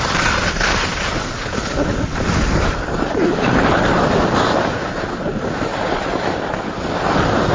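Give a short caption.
Skis scraping and carving over firm, chopped-up groomed snow through a series of turns, with wind rushing over the microphone.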